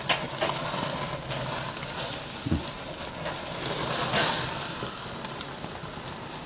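Ribeye steaks sizzling on the grate of a charcoal grill as they are turned with tongs, with a few light clicks among the steady hiss.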